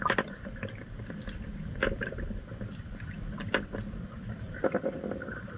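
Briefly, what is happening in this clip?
Underwater sound in a swimming pool, picked up by a submerged camera.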